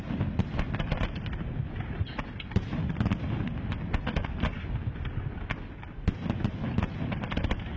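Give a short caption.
Fireworks display of aerial shells bursting in rapid succession: a dense, continuous barrage of sharp bangs and crackle.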